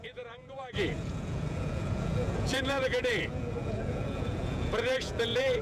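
Steady low rumble of vehicle engines in the street, starting about a second in, with men's voices speaking loudly over it twice.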